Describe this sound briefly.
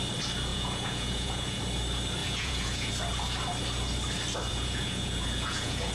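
Shower spray running steadily onto people in a tiled stall, with scattered splashes and spatters.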